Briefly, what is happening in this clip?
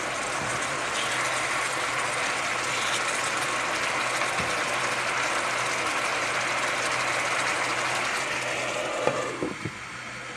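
Apple slices sizzling and bubbling in coconut oil and maple syrup in a frying pan, a steady crackling hiss.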